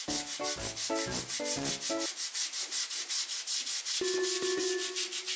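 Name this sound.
toothbrush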